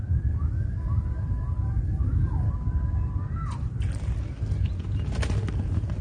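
A bird calling a steady series of short rising-and-falling notes, about two a second, over a low rumble; the calling stops about four seconds in, and a few brief clicks follow.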